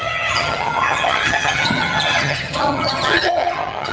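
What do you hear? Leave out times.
A basketball bouncing on a hardwood gym floor during live play, with players' and spectators' voices.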